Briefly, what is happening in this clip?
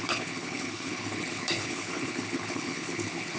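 Wooden spatula stirring a thick ground-beef tomato meat sauce in a nonstick frying pan, with a steady sizzle from the sauce cooking in the pan.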